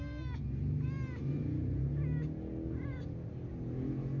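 Newborn kitten mewing: short, high, arching cries about once a second, with a lower, longer falling call at the start. A steady low hum runs underneath.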